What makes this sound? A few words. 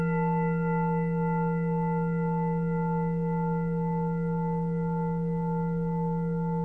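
singing bowl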